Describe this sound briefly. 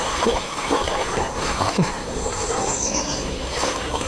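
A dog wading through shallow river water, its legs splashing in short irregular sloshes.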